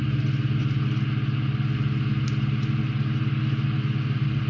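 A steady low hum with several even, unchanging tones, with a couple of faint ticks about two and a half seconds in.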